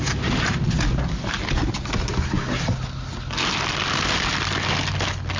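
Cardboard box flaps being handled, with scrapes and knocks, then a clear plastic bag of clothes crinkling loudly as it is grabbed and pulled out, starting about three seconds in.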